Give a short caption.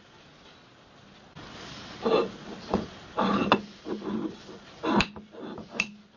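Machined cast iron locomotive cylinder blocks being handled and set down on steel workholding: a string of separate metallic clinks and knocks, with a few short scrapes as the blocks slide.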